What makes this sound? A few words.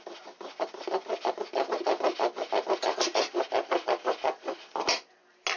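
knife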